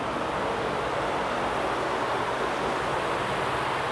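Steady rushing hiss of moving air from large wall-mounted shop fans.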